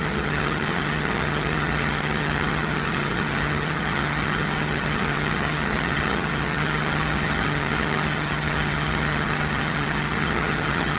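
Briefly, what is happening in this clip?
Single-engine Cessna's piston engine and propeller droning steadily in flight, a constant low hum under a steady rush of air.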